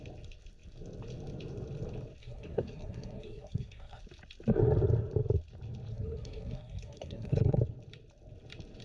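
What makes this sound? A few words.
underwater water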